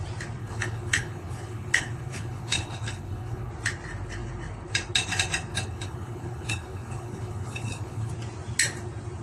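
Metal knife cutting through an omelette and clicking and scraping against a ceramic plate in irregular short strokes, the loudest a little before the end, over a low steady hum.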